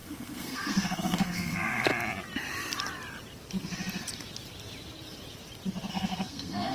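A flock of sheep bleating as a herding dog drives them: about half a dozen wavering calls from different animals, some overlapping and some higher-pitched than others.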